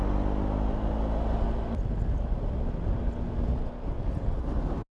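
Motorcycle engine running at steady road speed under heavy wind noise on the bike-mounted microphone. The sound cuts off abruptly about five seconds in.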